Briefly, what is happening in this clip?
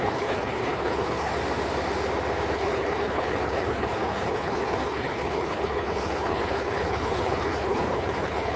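Passenger train pulling away along the track behind a diesel locomotive: a steady, even rumble.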